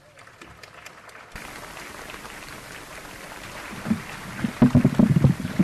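The last piano chord of the piece dies away, and after a short hush audience applause swells up and holds steady. A voice comes through over it in the last couple of seconds.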